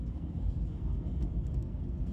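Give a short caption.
Steady low engine and road rumble inside a GO Transit coach bus cruising on the highway.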